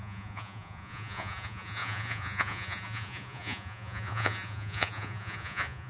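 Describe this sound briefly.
Footsteps crunching and crackling on dry fallen leaves, faint against a steady low hum.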